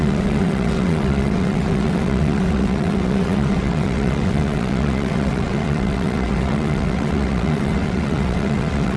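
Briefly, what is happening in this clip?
Cabin sound of a Nova Bus LFS city bus idling: a steady drone with a constant hum that does not change in pitch, plus a few light clicks.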